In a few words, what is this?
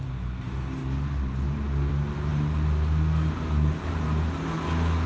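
vehicle engine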